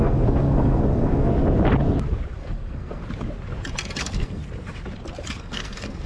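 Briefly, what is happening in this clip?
Wind buffeting the microphone while a boat runs across open water.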